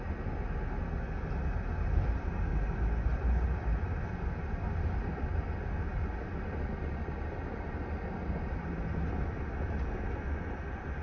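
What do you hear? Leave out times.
Steady low rumble of a bus's engine and road noise heard from inside the vehicle.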